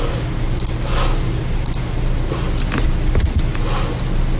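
Four faint, sharp computer mouse clicks, a second or two apart, over a low steady hum.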